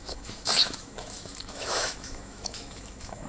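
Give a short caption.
People eating chicken curry and rice by hand, chewing and crunching on chicken bones. Small clicks run throughout.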